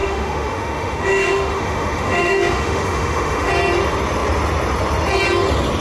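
Semi-truck air horn sounding a string of short toots, about one a second, over the low rumble of a diesel tractor rolling slowly past.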